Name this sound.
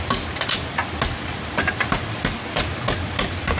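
wood chopping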